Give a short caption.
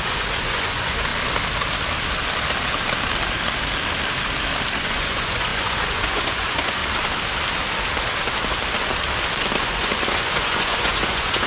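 Steady rain falling on garden foliage, potted plants and wet concrete paving.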